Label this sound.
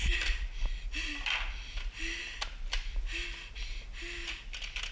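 breathing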